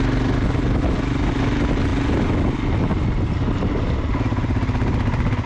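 A vehicle's engine running steadily and loudly, with constant road noise.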